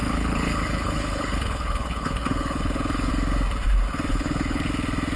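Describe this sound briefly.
Honda XR650R's single-cylinder four-stroke engine running under way.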